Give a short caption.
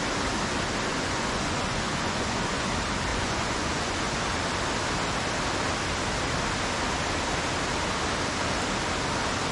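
Mountain creek rushing steadily over boulders and small cascades, an even, unbroken wash of water.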